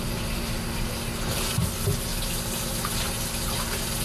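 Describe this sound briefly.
Kitchen faucet running steadily into the sink while potatoes are rinsed and scrubbed under the stream, with a few short knocks here and there.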